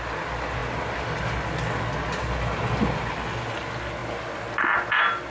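Mustard-paste masala sizzling steadily as it fries in a non-stick kadai over a gas flame. About four and a half seconds in, two short, loud scrapes.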